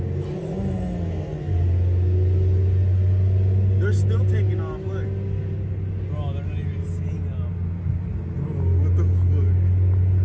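Steady low engine and road hum from inside a car moving at freeway speed, swelling louder about one and a half seconds in and again near the end, with short bits of voice in the middle.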